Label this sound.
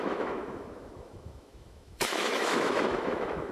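rifle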